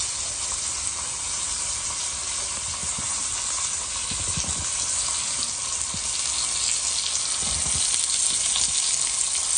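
Slice of ham frying in butter in a frying pan: a steady sizzle with small scattered pops.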